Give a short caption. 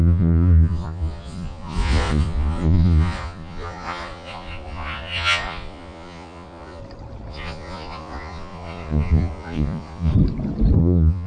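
Gusts of wind buffeting the microphone, coming in several irregular low rumbling surges.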